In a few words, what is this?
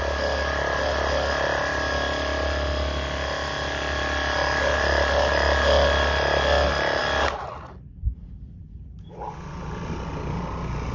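floor machine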